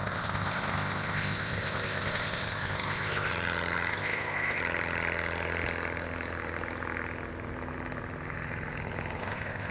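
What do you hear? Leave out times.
Light helicopter flying and banking low, its rotor and engine running steadily throughout.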